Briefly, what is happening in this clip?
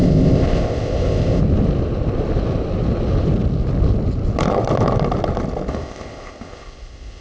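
Wind rushing over a camera mounted on a Diamond 2500 radio-controlled model plane as it lands and slides across sand, slowly dying away as it slows.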